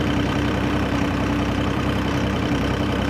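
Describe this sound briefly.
Tractor engine running steadily while the tractor drives along.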